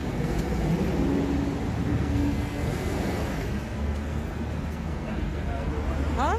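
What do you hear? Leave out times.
Street traffic noise: cars and a trolleybus passing along the road, swelling and easing, with faint voices of passers-by.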